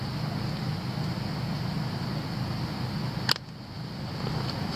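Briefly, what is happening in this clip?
A steady low rumble with a few sharp clicks of dry kindling sticks being handled and laid, about three in all.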